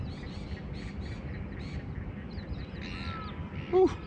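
Birds calling: faint short chirps throughout over a low steady rumble, and one loud, harsh call about four seconds in.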